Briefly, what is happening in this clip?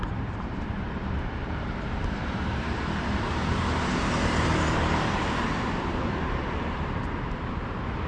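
Cars driving past on a city street over a steady traffic hum.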